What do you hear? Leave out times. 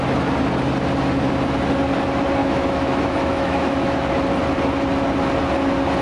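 A large engine running steadily at one speed, a constant low hum over city street noise.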